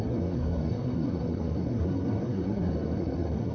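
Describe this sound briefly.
Steady cabin noise inside an Embraer ERJ-145 regional jet: a constant rush of air and the hum of its rear-mounted Rolls-Royce AE3007 turbofans, with a faint, steady, high whine.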